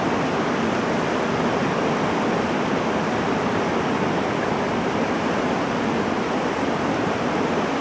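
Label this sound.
river rapid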